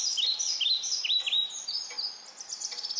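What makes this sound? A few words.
animal call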